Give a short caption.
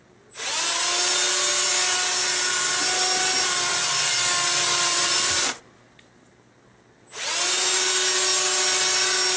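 Cordless drill spinning a brush through the heat exchanger tubes of an outdoor wood boiler, one tube at a time.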